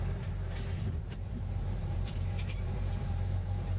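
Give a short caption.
KTR700-series diesel railcar's engine running with a steady low drone.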